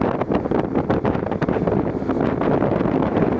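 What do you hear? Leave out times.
Steady wind rush buffeting the microphone of a camera on a moving motorcycle at road speed, fluttering throughout, with the motorcycle running underneath.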